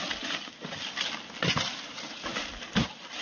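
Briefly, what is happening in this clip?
Tall, dry grass stalks being hacked and slashed at the base with a long-bladed hand tool.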